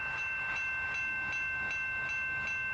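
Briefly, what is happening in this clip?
Railway level-crossing warning bell ringing steadily in quick, evenly repeated dings.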